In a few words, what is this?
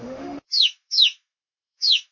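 chick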